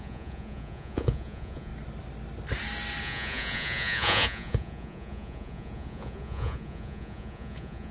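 Cordless drill-driver running for about two seconds and then winding down, driving a screw into the electric fence charger's plastic case. A few sharp clicks and knocks before and after it.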